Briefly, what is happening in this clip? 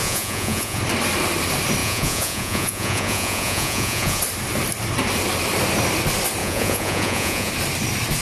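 Yawei YW-L6S six-cavity full-electric PET blow moulding machine running in production, a steady mechanical noise with clicks and knocks from the moving mechanism.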